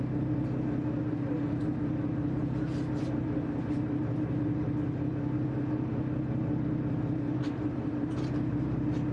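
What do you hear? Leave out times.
A steady, unchanging engine drone, with a few faint clicks over it.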